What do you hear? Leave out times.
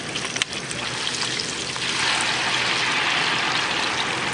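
Food frying in hot oil in a propane-fired twin-basket deep fryer: a steady sizzling hiss with oil bubbling.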